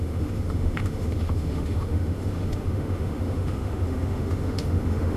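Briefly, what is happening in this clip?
Brushtail possum chewing apple: scattered small, crisp clicking bites over a steady low hum.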